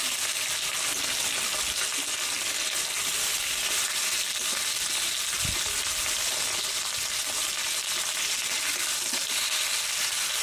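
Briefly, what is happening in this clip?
Masala-coated mrigal fish steaks sizzling steadily in hot oil in a metal kadai, frying slowly on a low flame, with a metal spatula scraping the pan as the pieces are turned.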